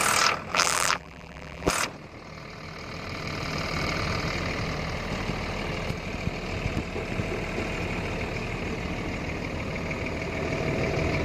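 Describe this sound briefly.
Caterpillar inline-six diesel engine of a 1998 M1078 military cargo truck idling steadily.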